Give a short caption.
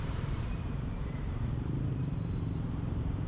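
Motorbike riding through city traffic in the rain: a steady low rumble of engine and wind under the hiss of rain and wet road.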